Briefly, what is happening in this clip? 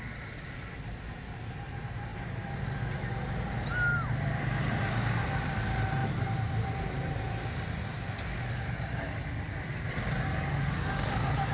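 Go-kart engines running as the karts lap the track, the hum swelling and easing with speed.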